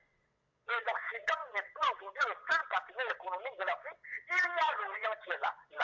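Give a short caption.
Speech over a telephone line: a caller's voice, thin and narrow in tone, talking in runs of phrases with short pauses between them.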